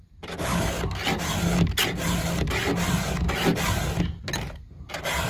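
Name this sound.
chainsaw file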